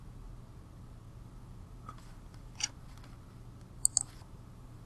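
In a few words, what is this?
clicks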